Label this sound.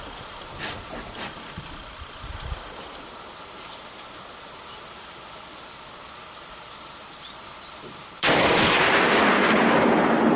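rifle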